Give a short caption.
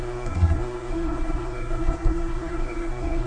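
A steady humming tone held at one pitch over a low buzz.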